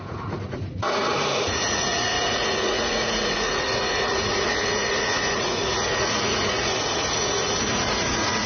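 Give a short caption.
Maktec abrasive cut-off saw grinding through a steel pipe with its spinning cut-off wheel, a loud steady rasping grind.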